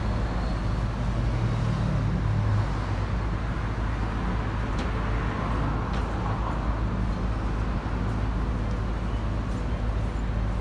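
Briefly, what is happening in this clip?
Road traffic noise.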